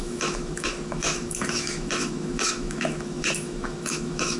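A baby chewing a mouthful of durian: soft, wet smacks and clicks of the lips and tongue, about three a second and unevenly spaced.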